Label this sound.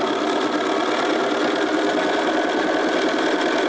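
sewing machine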